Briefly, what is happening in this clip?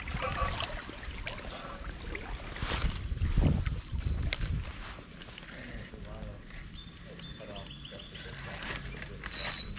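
A fish being played on a light spinning rod in a shallow stream: the spinning reel is cranked and water sloshes and splashes, over an uneven low rumble broken by scattered short clicks.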